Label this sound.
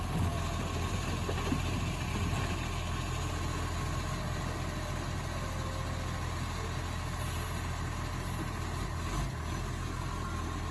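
garbage truck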